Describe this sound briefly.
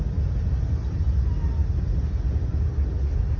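Freight train cars rolling past close by: a steady low rumble of steel wheels on rail.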